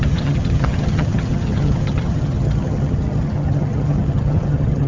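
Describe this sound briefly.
Railway snow blower's diesel engine running loud and steady under load.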